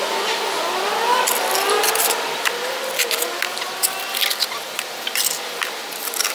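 A steel brick trowel cutting away the excess mortar squeezed out under a freshly laid brick. The blade scrapes and clicks against the brick and the board in a run of short, sharp ticks and scrapes, several a second.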